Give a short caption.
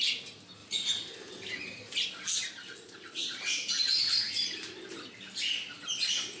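Lutino cockatiel giving its mating call: a long run of repeated high chirps and whistles.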